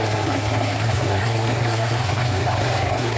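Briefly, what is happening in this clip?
Water trickling steadily in a small ditch, with a steady low hum underneath.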